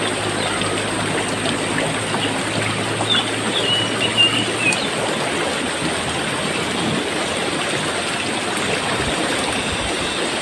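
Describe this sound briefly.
River water flowing with a steady rushing sound.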